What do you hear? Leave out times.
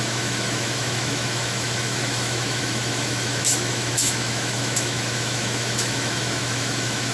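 Kitchen fan running with a steady hum.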